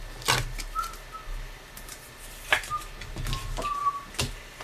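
Soft whistling: a few short, faint notes in a row, some held a little longer near the end. Three light clicks and taps come from cards and packs being handled.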